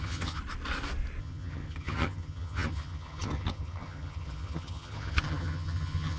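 Irregular scrapes and rustles, a few short strokes a second at uneven spacing, over a steady low rumble.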